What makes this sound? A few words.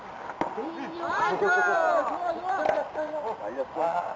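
baseball glove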